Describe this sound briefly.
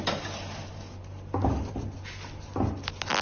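Handling sounds around a dish lined with plastic food wrap: light rustling and a few dull knocks.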